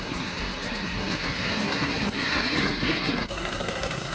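Motorcycle engine running while being ridden over rough off-road ground. About three and a half seconds in the sound changes abruptly to a steadier engine drone.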